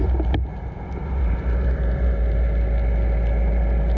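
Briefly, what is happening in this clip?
Steady, loud low rumble of water rushing past a towed underwater camera housing, with a steady hum from the towing boat's motor carried through the water.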